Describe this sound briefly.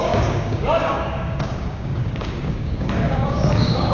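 Indoor basketball game: a basketball bouncing on the hardwood court amid players' and spectators' calls and shouts, echoing in a large gym.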